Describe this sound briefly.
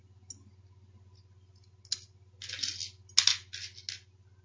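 Small plastic beads and tube beads clicking and rustling as they are handled and threaded onto a needle, in a few short clusters, over a faint steady low hum.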